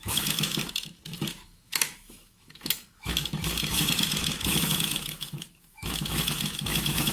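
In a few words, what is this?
sewing machine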